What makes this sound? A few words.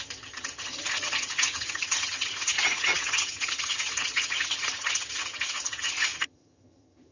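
frying oil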